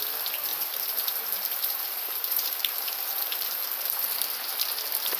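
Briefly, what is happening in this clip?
Heavy rain falling steadily on a clay-tile roof: a dense, even hiss with scattered sharp drip ticks.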